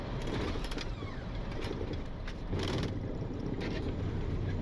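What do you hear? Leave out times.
Boeing 737 flight deck during touchdown and landing rollout.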